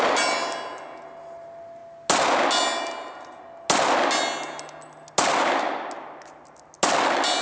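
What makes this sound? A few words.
pistol and gong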